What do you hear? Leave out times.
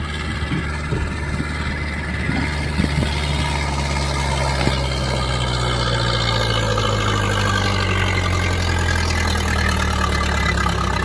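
Tractor diesel engine running steadily.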